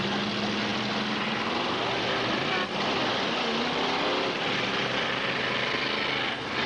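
Demolition derby cars' engines running and revving together in a steady, noisy din, with engine notes that rise and fall.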